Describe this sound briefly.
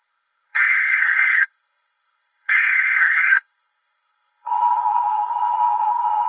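Emergency Alert System SAME header.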